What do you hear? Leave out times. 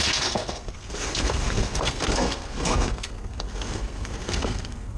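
Plastic bags and plastic-wrapped packaging crinkling and rustling as hands rummage through a metal bin, with many sharp clicks and clatters of items knocking together.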